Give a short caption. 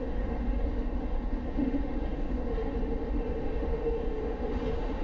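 Electric commuter train running, heard from inside the front car.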